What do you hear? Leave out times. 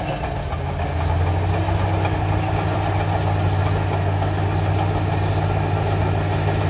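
Komatsu D85EX crawler dozer's diesel engine running under load at a steady pitch as the blade pushes and levels soil, growing gradually louder as the machine comes closer.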